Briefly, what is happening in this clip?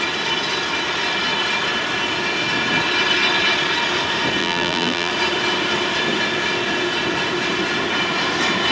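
Steady industrial noise of an ore dock loading a lake freighter.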